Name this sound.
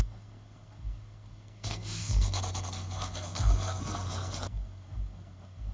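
pencil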